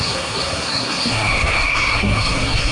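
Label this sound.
frogs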